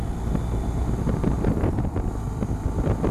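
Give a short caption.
Wind buffeting the camera microphone on a BMW R1250 GS Adventure cruising at about 50 mph, over the low, steady drone of its boxer-twin engine and road noise.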